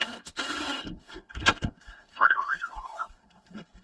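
Knocks and scraping from hands-on work at wooden base cabinets, with one sharp knock partway in. About halfway through comes a short, wavering high-pitched tone.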